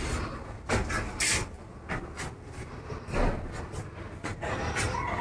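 A few faint footsteps and light knocks as a person climbs the last stairs and steps out through a doorway, over quiet background noise.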